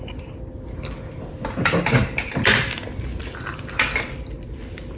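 Discs of a giant Connect Four board clacking as they are dropped into the columns and hit the pieces below: a few clacks about two seconds in, the loudest just before three seconds, and another single knock about four seconds in.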